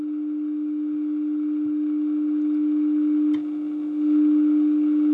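A steady low test tone from the 1948 General Electric tube radio's speaker: the signal generator's modulated 455 kHz IF signal coming through the set. It grows gradually louder as the first IF transformer is peaked, dips briefly with a click about three and a half seconds in, then comes back louder.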